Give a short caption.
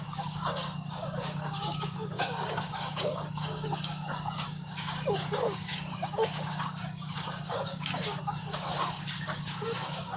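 A shed full of caged white ready-to-lay hens clucking.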